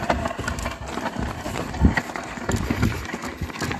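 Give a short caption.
A yoked pair of oxen walking as they pull a wooden plough through dry soil: irregular hoof falls and scraping knocks from the plough dragging through the earth.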